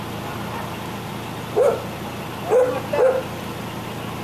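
A dog barking: a single bark about two seconds in, then two barks in quick succession about a second later.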